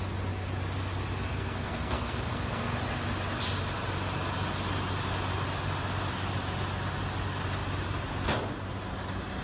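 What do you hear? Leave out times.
New Holland TX68 combine harvester's diesel engine running steadily at idle, a low, even hum.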